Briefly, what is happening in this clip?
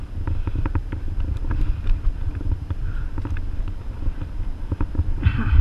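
Low rumble of wind and vibration on an action camera riding along a dirt forest trail, with a steady run of knocks and rattles from the bumps.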